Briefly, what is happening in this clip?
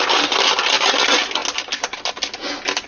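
A small cardboard snack box being torn open, with sharp scattered tearing clicks.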